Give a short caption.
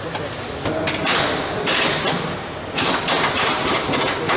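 Assembly-hall ambience.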